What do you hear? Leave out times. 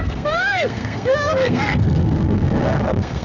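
Wind buffeting the onboard camera microphone as a Slingshot reverse-bungee ride capsule swings and flips, with the riders shrieking over it.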